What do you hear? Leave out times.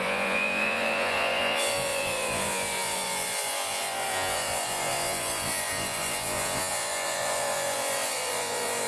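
Ryobi corded miter saw running on a pickup's 400-watt 120V bed outlet.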